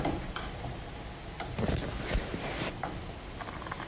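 A metal ladle stirring soup in a stainless steel pot, clinking and knocking against the pot several times in the first three seconds, loudest about two seconds in, over the soft bubbling of the simmering broth.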